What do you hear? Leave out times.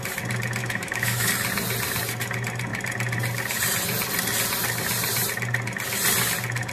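Bench grinder running with a steady hum while a forged steel turtle is pressed against its spinning wire wheel, the wire scratching over the metal in several short spells to clean off the forge scale.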